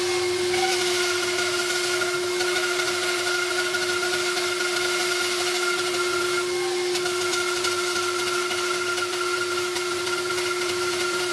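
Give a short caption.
Stationary woodworking machine running steadily, with a constant motor hum and whine over a hiss, as a board on edge is fed along its fence and cut.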